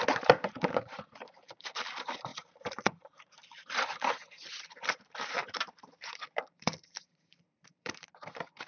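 Foil-wrapped trading-card packs being pulled out of a cardboard hobby box and stacked, making a run of irregular crinkling and scraping rustles with short pauses.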